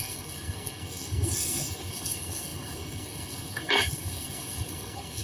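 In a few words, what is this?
serving tray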